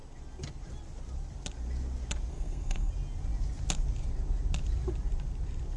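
Car driving, heard from inside the cabin: a steady low engine and road rumble with sharp light clicks about once a second at uneven intervals.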